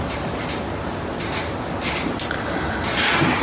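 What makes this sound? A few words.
chirping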